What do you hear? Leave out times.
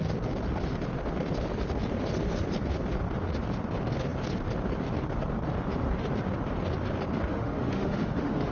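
Wind buffeting the phone's microphone: a loud, steady, rough rumble with crackling gusts.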